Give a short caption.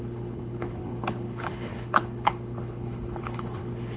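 Homemade slime being squeezed and pressed by hand, giving irregular sticky clicks and pops.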